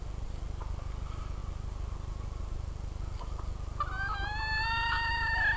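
A rooster crows once: one long, fairly level call of about two seconds, starting about three and a half seconds in. A steady low pulsing rumble runs underneath throughout.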